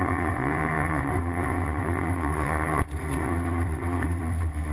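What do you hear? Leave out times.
Sea-Doo GTX jet ski engine running under way, its pitch rising and falling again and again as the throttle is worked. A few short knocks cut in along the way.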